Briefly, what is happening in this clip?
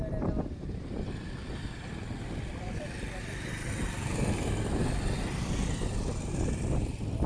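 Outdoor location sound of a motor vehicle engine running, with a heavy, uneven low rumble like wind on the microphone and people talking in the background.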